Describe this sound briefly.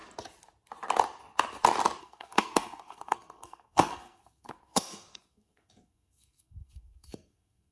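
A hard plastic toy case being handled and clicked open and shut.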